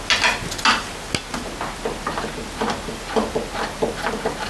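Light clicks and knocks of a wooden steady rest being handled and set in place on a lathe bed, with one sharp click a little over a second in.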